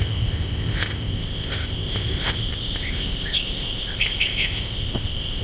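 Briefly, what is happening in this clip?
Outdoor ambience of insects droning in steady high-pitched tones.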